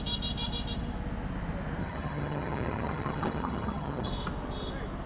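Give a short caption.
A vehicle engine idling with a steady low rumble.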